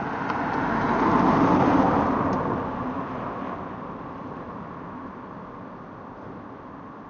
City Road At Night Ambience 2
The ambiance of an inner city street at night.